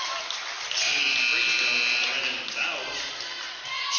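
A gym scoreboard horn sounds one harsh, steady buzz for about a second and a half, over crowd noise in the gym.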